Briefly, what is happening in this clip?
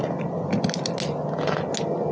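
Light clicks and taps of a headlight bracket and small hand tools being handled while the headlight is fitted and angled on an electric bike's handlebar stem.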